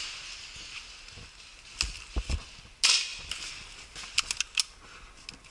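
Paintball marker shots: scattered sharp pops, the loudest a little past the middle, then a quick string of four or five about two-thirds of the way through.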